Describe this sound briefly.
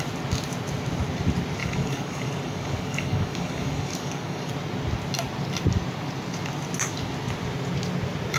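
Scattered light clicks and taps from a puppy pawing and biting at a feather toy on a tile floor, over a steady low hum.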